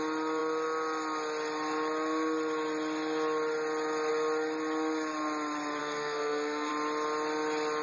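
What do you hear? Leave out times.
Old Craftsman pressure washer's engine running steadily, with the hiss of water spray from a Briggs & Stratton rotating surface cleaner working across wet concrete.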